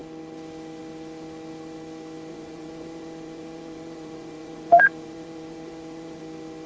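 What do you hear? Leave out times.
Robinson R44 helicopter cabin noise heard through the intercom: a steady hum of several even tones while the helicopter descends in a practice autorotation.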